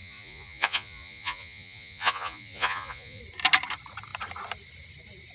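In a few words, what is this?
snail shells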